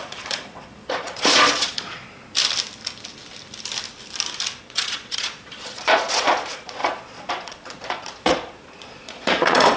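Metal baking trays being handled: scraping and knocking of a sheet pan against an enamelled oven tray, with parchment paper crinkling, in a string of irregular bursts. The loudest knock comes near the end as the stacked trays are turned over and set down on a wooden board.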